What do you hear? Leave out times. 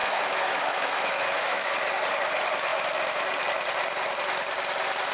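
Small 6.5 hp petrol engine running steadily, driving the drum of a home-built wood chipper with no branches being fed.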